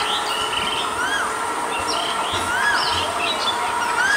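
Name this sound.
bird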